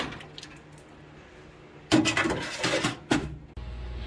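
Metal engine parts clinking and clattering as they go into an ultrasonic cleaner's steel tank, with a sharp clatter at the start and a louder run of clattering about two seconds in. A steady low hum takes over near the end.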